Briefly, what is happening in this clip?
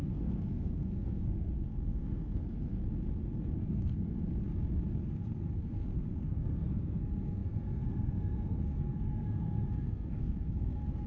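Cabin noise of a British Airways Boeing 787 Dreamliner during takeoff: the Rolls-Royce Trent 1000 engines at takeoff thrust give a loud, steady low rumble that carries on through the takeoff roll, liftoff and climb.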